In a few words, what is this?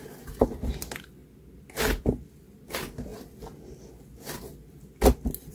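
slime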